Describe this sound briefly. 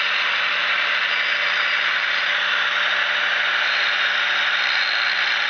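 Drill Master 4-inch angle grinder running steadily at speed, its abrasive wheel grinding the steel edge bevel of a Schrade hatchet: a steady motor hum under a continuous, loud grinding hiss.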